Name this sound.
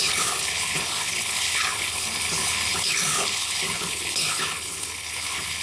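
spatula stirring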